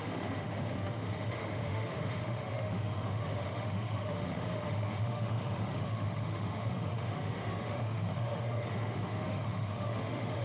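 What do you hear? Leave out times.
Rail-mounted golf cart running along railway track: a steady rolling rattle of its wheels on the rails.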